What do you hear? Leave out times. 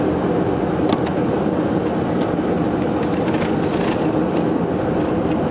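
Car engine and tyre noise heard from inside the moving car, steady, with scattered light clicks and rattles.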